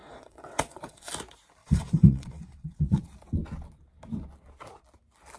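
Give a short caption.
Cardboard Pop-Tarts box being torn open at its tab and handled: a run of irregular ripping, scraping and crinkling.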